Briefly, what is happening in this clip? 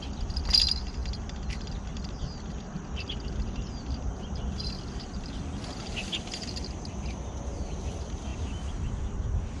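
Insects chirping in the riverside vegetation: a steady high trill with louder pulses of chirping now and then, over a low rumble.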